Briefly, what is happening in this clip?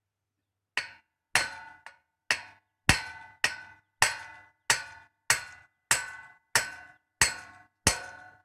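Hammer striking the metal spring shaft assembly of a rolling shutter.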